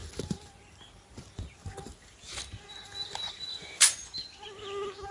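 Young pullets giving faint, drawn-out peeping calls several times, the longest held for just under a second near the end. A single sharp click about three and a half seconds in.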